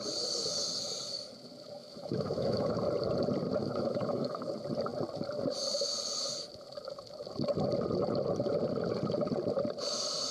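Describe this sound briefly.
Scuba regulator breathing underwater: a short hiss on each inhale.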